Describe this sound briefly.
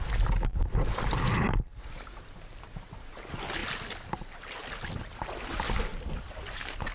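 Wind rumble and handling noise on a moving handheld camera's microphone, with scattered knocks, as someone moves about beside a kayak on a stony bank.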